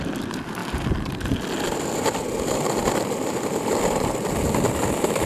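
Cruiser skateboard wheels rolling over rough asphalt: a steady rumble with a few sharp clicks.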